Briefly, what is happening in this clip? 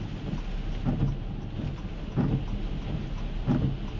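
Heavy rain striking the windshield and roof of an Acura MDX, heard from inside the cabin as many short sharp ticks, with the windshield wipers sweeping.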